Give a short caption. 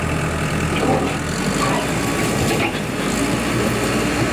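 Diesel engine of a Case 580M backhoe loader running as the machine is driven.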